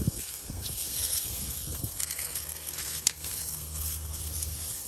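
Dry rustling of a mesh laundry bag and the crushed, dried seed stalks inside it as it is handled over a metal colander, with a low steady rumble underneath and one sharp click about three seconds in.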